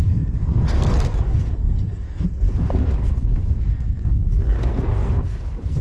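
Wind buffeting the microphone on the deck of a small sailboat, a loud, steady low rumble. A brief rustle comes about half a second in.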